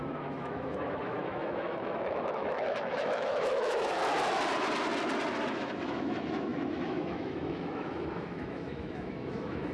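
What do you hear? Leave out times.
Jet engines of a formation of KAI T-50B Golden Eagle display jets flying overhead.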